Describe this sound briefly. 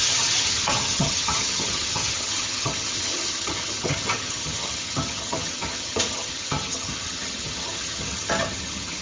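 Chopped onions sizzling in hot oil in a nonstick kadai, stirred with a wooden spatula that scrapes and clicks against the pan.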